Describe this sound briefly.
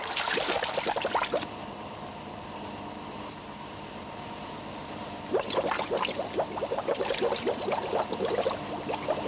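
Bubbling and gurgling of exhaled air streaming up from divers making a free ascent, over a steady hum.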